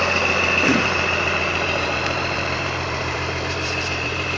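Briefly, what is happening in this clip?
Blue Bird party bus's engine idling steadily.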